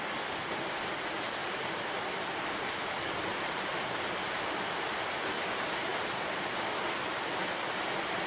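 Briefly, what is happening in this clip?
Heavy rain pouring onto a paved, waterlogged yard and brick walls.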